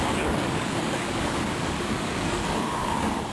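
Water shooting from a fire hydrant that a car has knocked off: a loud, steady rush of water.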